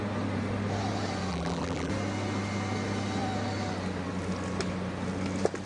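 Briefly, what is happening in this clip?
Diesel engine of a Komatsu PC300LC-8 tracked harvester working under hydraulic load as its Pro700 harvester head grips and fells a standing pine.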